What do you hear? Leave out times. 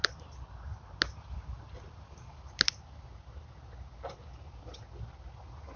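Irregular light clicks and taps, about a dozen spread unevenly, over a faint low rumble: close handling noise as the camera and hands move among the engine's plug wires and distributor cap.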